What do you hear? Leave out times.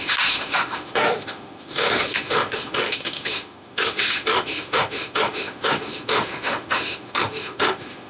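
Scissors cutting through paper pattern, a run of quick snips with the paper rustling and crinkling, broken by a few short pauses.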